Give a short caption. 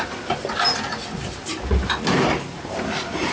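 Light, irregular knocks and clunks of a sheet-steel Codegen 4U rack-mount computer case being handled and turned around.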